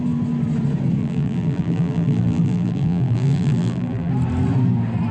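Demolition derby cars' engines running and revving, their pitch rising and falling as the cars manoeuvre around the dirt arena.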